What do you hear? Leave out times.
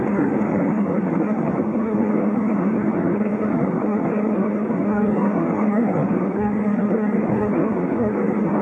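Airbus A320 cabin noise heard by the wing on the descent: a steady rush of airflow and jet engines running, with a constant low hum underneath.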